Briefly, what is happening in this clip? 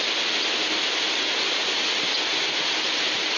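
Steady outdoor hiss, like wind or rustling foliage, with a few faint high ticks or chirps. No engine rumble stands out.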